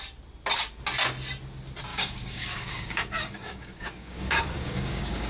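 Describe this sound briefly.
A chef's knife knocking and scraping on a stainless steel pan as kernels are shaved off a roasted ear of corn, a run of sharp metallic clicks.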